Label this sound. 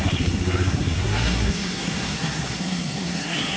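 bird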